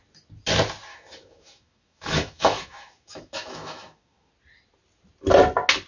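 Chef's knife cutting half an onion on a cutting board: a handful of separate cuts, a second or so apart. Near the end the blade knocks twice against the blender jar as the chopped onion is scraped in, the loudest sounds.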